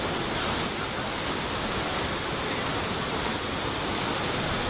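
Steady rushing of a fast mountain river over rocks.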